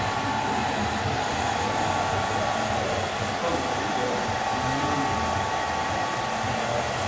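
Steady whirring noise from an electric motor-driven blower, with a faint high whine held at one pitch.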